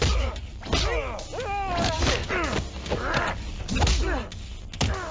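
Hand-to-hand fight: a string of heavy blows and body impacts, with men grunting in effort between them.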